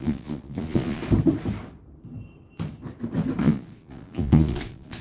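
Hands opening a taped cardboard shipping box: scratching and tearing at the packing tape, with rustles and knocks of the cardboard and a short pause a little past one and a half seconds in.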